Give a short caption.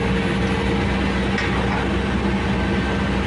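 Kobelco crawler excavator's diesel engine running steadily with a low, even hum.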